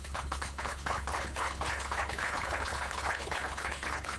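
Audience applauding: a dense round of clapping that thins out near the end.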